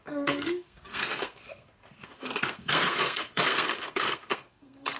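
Loose Lego bricks rattling and clattering as hands rummage through a bucket of Lego, in bursts, loudest in a long stretch from about halfway through.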